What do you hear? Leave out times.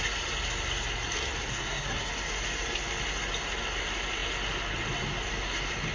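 Steady outdoor city background noise with no clear single source.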